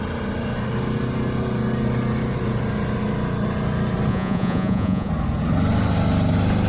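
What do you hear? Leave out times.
Vehicle engines running steadily at idle.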